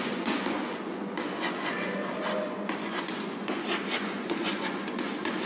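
Chalk writing on a blackboard: a run of irregular quick taps and scratchy strokes as letters are written.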